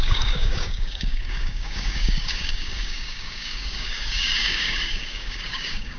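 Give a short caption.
Seawater sloshing and splashing close around a surfboard and the camera.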